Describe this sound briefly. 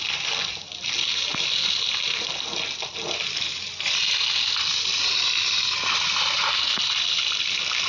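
Water jetting from a garden hose and splashing onto a wall, plants and brick paving: a steady gushing hiss that swells and fades as the jet moves.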